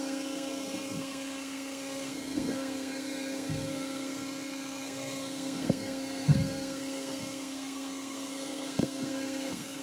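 Steady low electrical hum, with a few faint knocks and clicks from handling the vacuum cleaner's motor and plastic parts; the loudest is a dull thump about six and a half seconds in.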